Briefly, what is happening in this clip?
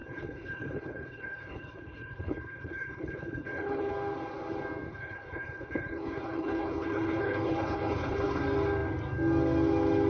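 Approaching diesel locomotive's air horn.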